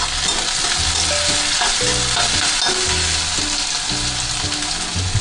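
Chopped onions sizzling in oil in a metal kadai, frying on a low flame to brown. A steel spatula stirs them, clinking and scraping against the pan several times.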